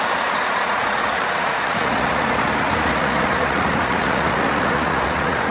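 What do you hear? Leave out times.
Transit bus engine running close by, a steady drone.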